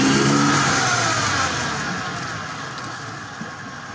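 A vehicle engine revving, then falling in pitch and fading over about two seconds.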